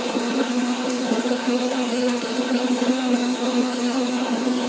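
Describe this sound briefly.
TIG welding arc buzzing steadily as filler rod is fed into a sheet-steel seam, a constant electrical hum.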